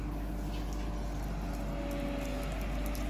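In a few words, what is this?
engine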